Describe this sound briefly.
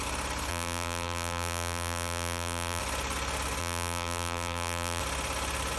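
A 2001 Mini Cooper R50's 1.6-litre four-cylinder petrol engine idling steadily while misfiring. The misfire comes from cylinder number one, where the injector gets no pulse from its wire.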